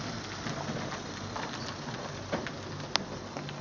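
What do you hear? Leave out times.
A van towing a loaded twin-axle trailer driving slowly: steady engine and tyre noise on the road surface, with many scattered clicks and knocks.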